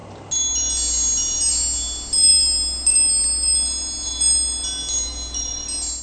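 High, bright chimes struck again and again, each ringing on, over a low steady hum. They start about half a second in and cut off suddenly near the end.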